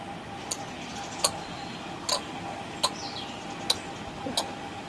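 A sharp tick repeating about every three-quarters of a second, six times, over a faint steady hum, with a short falling bird chirp about two seconds in.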